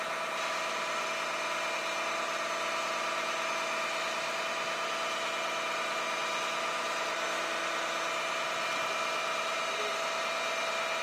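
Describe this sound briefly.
Volvo FM aerial-platform fire truck's diesel engine and hydraulics running with a steady hum and whine while the boom is lowered to its rest.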